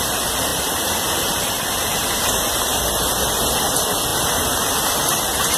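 Steady rush of a small creek's flowing water.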